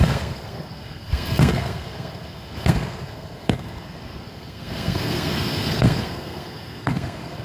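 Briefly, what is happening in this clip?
Fireworks show: aerial shells bursting in about seven sharp booms at irregular intervals.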